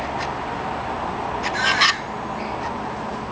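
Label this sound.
bird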